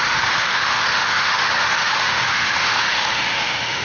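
Model train running past close by on its track: a loud, steady rolling whir of locomotive and car wheels on the rails. It fades as the last cars go by, about three seconds in.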